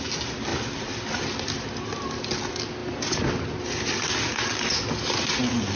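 Bubble wrap crinkling and crackling as it is handled and pulled off a package, with one louder knock about halfway through.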